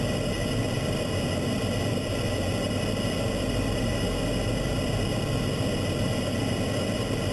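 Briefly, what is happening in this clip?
Transall C-160's two Rolls-Royce Tyne turboprop engines running steadily in cruise, heard inside the cockpit: a constant loud low drone with several steady whining tones over it.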